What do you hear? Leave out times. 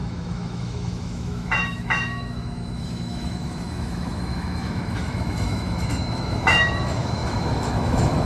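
Seattle Streetcar low-floor tram arriving and rolling past close by, with a steady high-pitched wheel squeal and several short metallic dings.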